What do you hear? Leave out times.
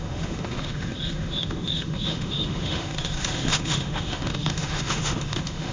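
Baitcasting reel being cranked, giving a scraping, ratcheting whir with scattered clicks, over a steady low hum.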